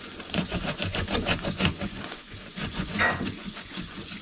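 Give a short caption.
Serrated knife sawing back and forth through a crusty loaf of bread, the hard crust crackling and rasping with each stroke against the plastic cutting board.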